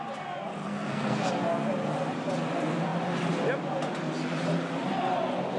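Banger racing cars' engines running on the track, a steady drone that grows louder about half a second in, with people's voices over it.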